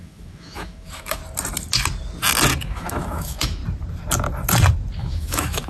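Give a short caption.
Clear protective plastic film being peeled off the trim of a Shelby GT500 steering wheel.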